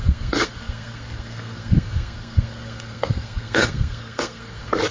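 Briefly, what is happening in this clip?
Metal ladle scraping and knocking against a metal kadai in irregular strokes as crumbled khoya is stirred and pressed while it warms and melts.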